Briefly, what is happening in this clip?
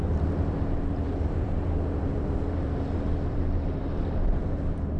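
Diesel engine of a fishing boat running steadily at cruising speed as it passes close by, a low even drone.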